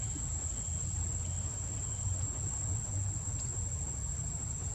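Insects in the surrounding vegetation droning steadily on one high-pitched tone, over a low background rumble.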